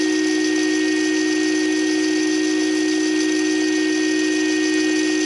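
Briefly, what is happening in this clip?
Hammond E112 organ holding a steady sustained chord while its vibrato scanner is worked on, with a few light clicks of the screwdriver against the scanner rotor.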